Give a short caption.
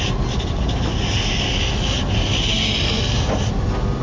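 Pen drawing on paper.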